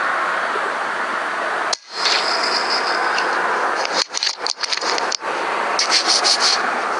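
FX Impact PCP air rifle firing once about one and a half seconds in, a single sharp crack over a steady hiss. A run of quick sharp clicks follows a couple of seconds later, then a string of short high-pitched pulses near the end.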